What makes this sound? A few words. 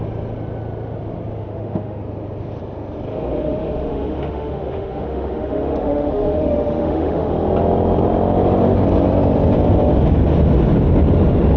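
scooter engine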